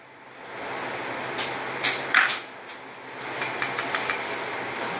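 Electric hair clipper buzzing, switched on about half a second in, with a short dip in the middle and a few light clicks over it.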